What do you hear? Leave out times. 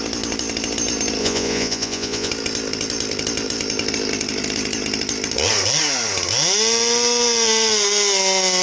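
Stihl MS200T top-handle chainsaw's two-stroke engine with its standard muffler, blipped a few times and idling.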